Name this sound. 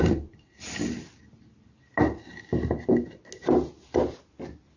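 wood knocks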